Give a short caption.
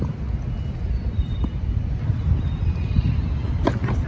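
Tennis balls struck by racket strings: sharp, separate pops.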